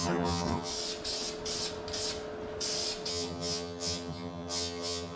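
Aerosol spray-paint can hissing in quick short bursts, several a second, with brief gaps between squirts. A single sharp knock about a third of a second in.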